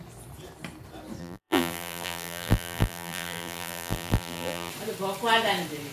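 A spoon stirring shredded cassava in an aluminium pot, clinking sharply against the pot four times, over a steady sizzle of oil frying in a pan. The sizzle starts abruptly a little under two seconds in, after a low room hush.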